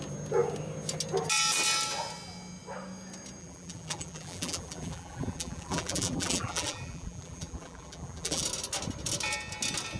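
Compressed gas hissing from a cylinder hose through a regulator, with a whistling edge, loudest about one and a half seconds in and again briefly near the end. Sharp clicks and metallic knocks from hose and tool handling come in between.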